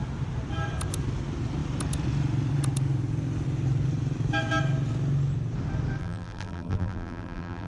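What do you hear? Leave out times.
Street traffic: engines of passing vehicles, including a motorcycle, run steadily.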